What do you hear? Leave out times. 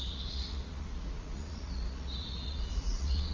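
Small birds chirping in short, high calls on and off throughout.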